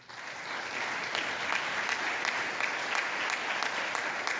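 Audience applauding. The clapping builds up within the first second, and one clapper stands out above the rest with sharp, regular claps about three a second.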